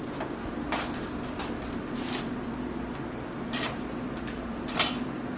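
A few faint, sharp clicks and taps, the loudest about four and a half seconds in, over a low steady hum: hands scooping cookie dough out of a stainless steel mixing bowl.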